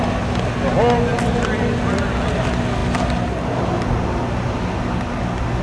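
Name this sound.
engine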